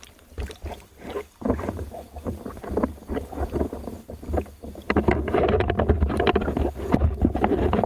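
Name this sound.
water splashing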